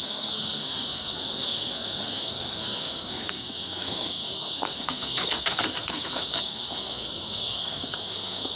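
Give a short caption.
Steady, high-pitched chorus of summer insects.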